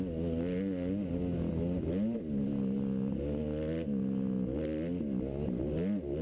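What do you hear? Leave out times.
Honda CRF450R dirt bike's single-cylinder four-stroke engine revving up and down as it is ridden hard.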